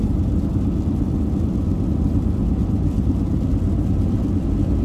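Steady low rumble of a Winnebago Revel camper van's engine and tyres, heard from inside the cab while cruising on a highway.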